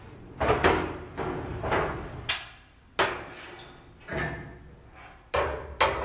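The steel turntable carriage of a sandblast cabinet, loaded with an engine block, being pushed along its rails into the cabinet: a rumble of the carriage moving, broken by about six sharp metal clanks and bangs.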